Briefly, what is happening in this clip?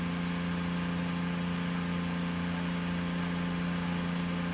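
Shrimp pond aerator motors running with a steady, even low hum.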